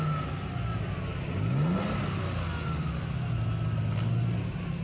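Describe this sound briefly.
Toyota FJ Cruiser's V6 engine working hard in deep mud.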